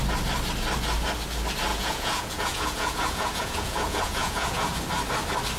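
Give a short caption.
Caran d'Ache pastel pencil scratching on textured pastel paper in quick, short, repeated dabbing strokes: a steady rhythmic rasp.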